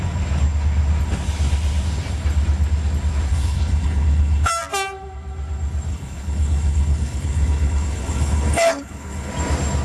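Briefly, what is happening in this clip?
CFR class 65 diesel-electric locomotive hauling a passenger train past, its engine rumbling steadily with wheel noise on the rails.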